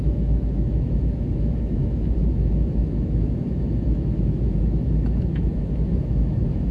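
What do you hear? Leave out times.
Airliner cabin noise shortly after takeoff: a steady low rumble of the jet engines and rushing air.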